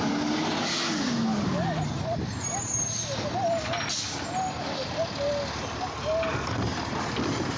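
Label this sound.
garbage truck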